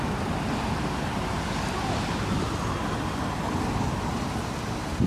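Car traffic passing through a street intersection: steady engine and tyre noise. A short loud thump near the end.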